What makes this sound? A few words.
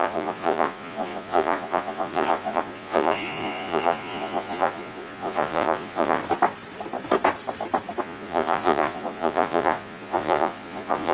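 rattling objects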